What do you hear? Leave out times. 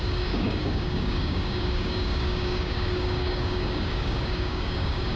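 JNR 113 series electric train running along the line, heard from just behind the driver's cab: a steady hum from the traction motors and gearing over the rumble of wheels on rail.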